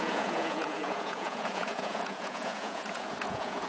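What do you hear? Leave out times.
A car tyre dragged over a dirt and gravel path by a harnessed dog: a steady gritty scraping full of small ticks of grit.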